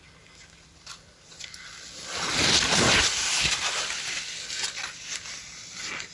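Sunflower leaves rustling and brushing against the phone as it is pushed down between the rows, loudest about three seconds in, then trailing off into scattered light crackles.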